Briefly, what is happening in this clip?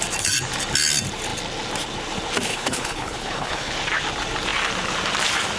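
Steady noise of car engines idling to warm up in the frost.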